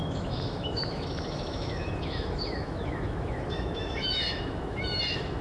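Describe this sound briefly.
Hairy woodpecker drumming on dead wood.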